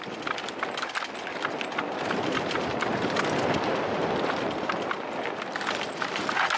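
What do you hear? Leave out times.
Electric mountain bike riding fast down a dirt forest trail: tyres crunching over dirt, roots and gravel, with the bike rattling and clicking over the bumps.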